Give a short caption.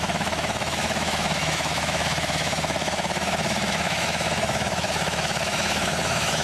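Sikorsky UH-60 Black Hawk's twin T700 turboshaft engines and main rotor running on the ground, loud and steady.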